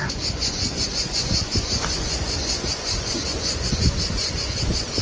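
Insects chirping in a fast, even pulse, with one sharp click about two seconds in.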